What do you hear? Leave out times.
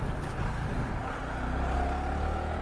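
Ride-along sound on a Yamaha R15 V3 motorcycle: its single-cylinder engine running at low road speed amid steady wind and road noise, as a tipper truck passes close by in the opposite direction.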